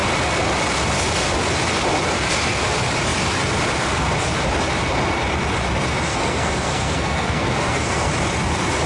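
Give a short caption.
A train at a station: a steady, loud rumble of running machinery with a faint, continuous high whine over it.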